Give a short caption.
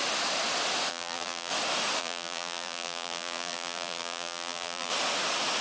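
Kaveri river waterfall tumbling in steps over rock ledges: a steady, unbroken rushing of water, strong in the hiss and weak in the low rumble.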